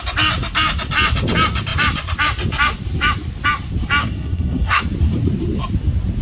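Egyptian geese honking: a fast run of harsh, repeated honks, about three a second, that slows and stops about four and a half seconds in, followed by two fainter honks.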